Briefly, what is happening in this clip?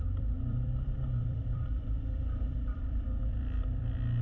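Side-by-side UTV engine running while driving off-road, with a low rumble underneath.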